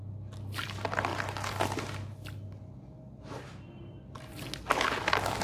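Hand scraping and squishing gritty wet sand-cement paste in a basin: crunchy scraping about half a second in, a short softer one past the middle, and a louder bout near the end.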